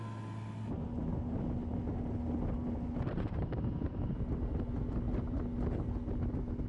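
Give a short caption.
Bass boat's outboard motor running with a steady hum.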